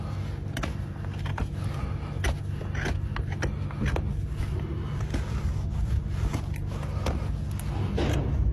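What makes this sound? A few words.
hoof knife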